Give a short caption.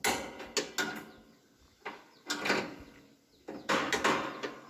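Irregular metallic clinks and knocks of hand tools and metal parts being handled in an excavator's engine bay, with short pauses between, as the man works at the engine's front to remove the fan guard for a belt change.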